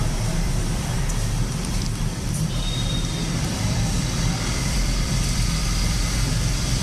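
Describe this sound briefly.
Steady street traffic noise: a continuous low rumble of vehicle engines that does not let up.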